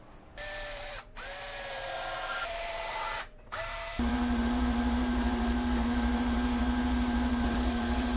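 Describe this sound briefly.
Drill press motor running and a drill bit boring into plywood.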